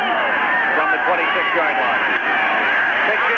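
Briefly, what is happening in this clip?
Stadium crowd noise: a dense mass of many voices shouting and cheering without a break, heard through a muffled, band-limited old TV recording.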